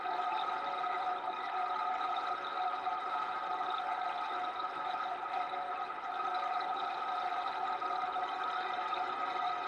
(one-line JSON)
{"title": "Berlin Buch, former trickle fields / Rieselfelder - water station, overflow", "date": "2021-10-02 14:34:00", "description": "Berlin Buch, former trickle fields / Rieselfelder, where for more than a century the waste water of the city was spread out into the landscape. During the last 20 year, water management and renaturation of formerly straightened ditches has been established, in order to keep water available to the vegetation in the area, feed swamps and moores and clean the still polluted water. Contact Mic recording of the water flow.\n(Sony PCM D50, DIY contact mics)", "latitude": "52.67", "longitude": "13.47", "altitude": "57", "timezone": "Europe/Berlin"}